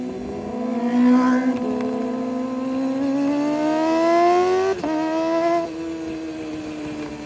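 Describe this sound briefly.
Kawasaki ZX-25R's 249 cc inline-four through an Orion aftermarket exhaust, revving high and rising and falling in pitch under way.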